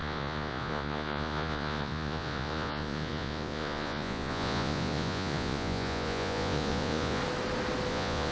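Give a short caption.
Loud, steady wind rush over the microphone of a camera mounted on a small model aircraft in flight.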